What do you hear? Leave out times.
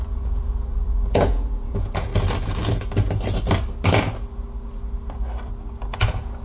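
Irregular clicks and light knocks of hands and tools on a laptop's plastic casing and parts during disassembly, with a few louder knocks scattered through.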